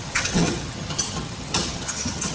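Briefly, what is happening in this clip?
Scattered light clicks and taps of tools and parts being handled while an old computer monitor is taken apart.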